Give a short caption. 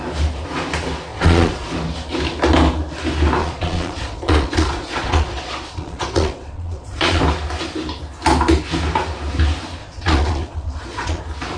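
Rubber-gloved hand scrubbing the inside of a small garbage can with a sponge: irregular rubbing and scraping strokes, some sharper than others.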